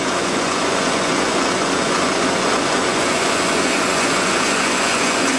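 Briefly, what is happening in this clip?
Kalamazoo AH9AW horizontal band saw running and cutting through a metal bar dry, without coolant: a steady, loud machine hum with a low steady tone that swells now and then.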